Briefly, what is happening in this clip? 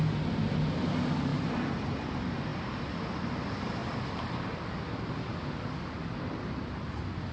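Motor traffic on a road, with a steady engine hum and wind on the microphone.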